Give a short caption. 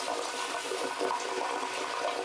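Kitchen tap running steadily into a stainless steel sink, splashing over hands as they rinse green onion stalks. Scattered small splashes and knocks come from the handling.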